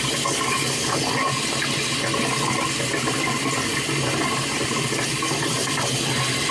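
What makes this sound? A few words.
shower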